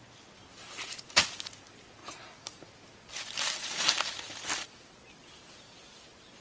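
Bare feet stepping on dry fallen leaves, crunching and crackling in short spells, the longest just past the middle, with one sharp thump about a second in.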